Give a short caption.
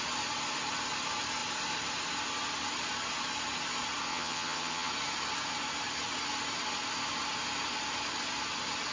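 Homemade band sawmill running steadily, its blade sawing lengthwise through a large mahogany log on the carriage.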